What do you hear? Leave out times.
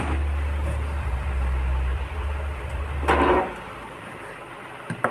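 A kitchen knife cutting a lime on a wooden chopping board.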